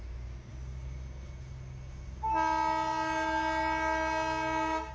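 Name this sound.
train horn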